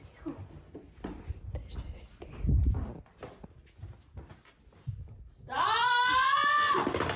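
Soft shuffling with a low thump near two and a half seconds in, then a person's loud scream a little under two seconds long, starting about five and a half seconds in.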